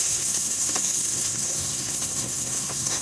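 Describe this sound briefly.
Fried rice sizzling in a frying pan while being stirred with a wooden spatula.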